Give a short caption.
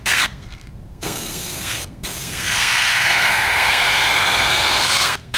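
Airbrush spraying opaque black paint at reduced air pressure, an airy hiss switched on and off with the trigger in several bursts: two brief ones.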